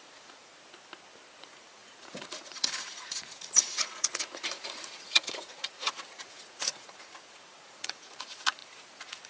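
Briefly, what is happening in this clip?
Playing kittens' paws and claws scrabbling and tapping on old wooden boards and a rotten log: faint, scattered clicks and scratchy rustles in irregular flurries.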